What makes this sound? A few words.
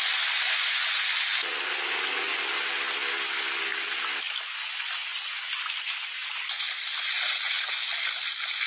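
stream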